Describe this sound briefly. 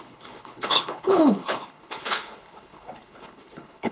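Steel knives and forks clinking and scraping on ceramic dinner plates while food is cut and eaten.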